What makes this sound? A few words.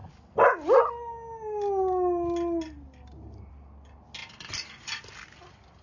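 animal call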